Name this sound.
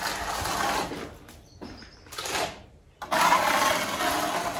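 trowel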